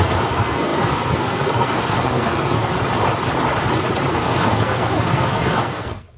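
Stream water rushing over a small rocky cascade: a steady, full rush of water that fades out quickly about six seconds in.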